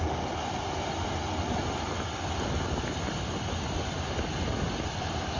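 New Holland 8070 combine harvester harvesting wheat, its engine and machinery running steadily in a dense mechanical din with a strong low hum.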